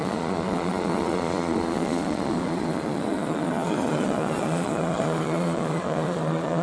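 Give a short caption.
East Midlands Trains HST (Class 43 diesel power cars with Mark 3 coaches) running slowly past on the platform line: a steady diesel engine rumble with train running noise, growing a little louder as the rear power car comes close.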